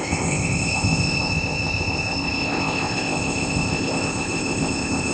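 Candy Smart Touch front-loading washing machine spinning: the motor's whine rises in pitch as the drum speeds up, then levels off about half a second in and holds steady over the low rumble of the spinning drum.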